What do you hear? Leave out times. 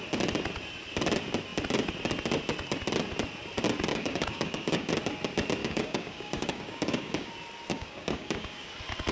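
Fireworks display.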